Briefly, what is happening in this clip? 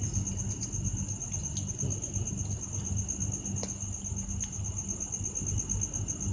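Crickets chirring steadily over a low steady hum.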